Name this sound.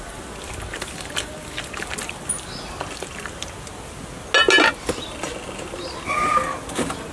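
ladle and pot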